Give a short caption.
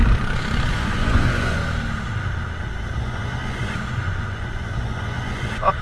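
Quad ATV and side-by-side engines running as the machines drive through a deep muddy puddle on a gravel trail, with water splashing and spraying.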